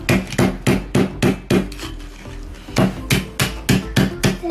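Small hammer striking the parts of a dismantled Philips mobile phone: two quick runs of sharp knocks at about four a second, with a pause of about a second between them.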